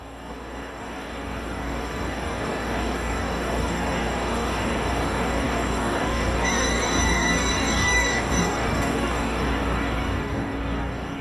Fengshan, kaohsiung - inside the Trains
inside the Trains, Sony Hi-MD MZ-RH1, Rode NT4